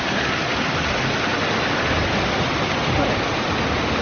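Artificial waterfalls pouring over rockwork into a shallow pool: a steady rush of falling, splashing water.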